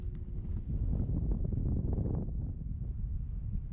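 Wind buffeting the microphone of a camera riding an open chairlift: a loud, steady low rumble with no distinct events.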